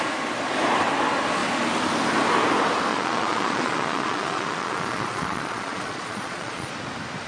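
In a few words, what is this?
tractor mower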